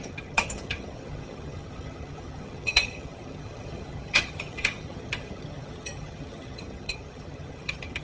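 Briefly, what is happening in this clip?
Metal kitchen tongs clicking and tapping against a metal wire cooling rack as glazed fried sweet potato pieces are picked off it. The clicks are sharp and irregular, more than a dozen in all.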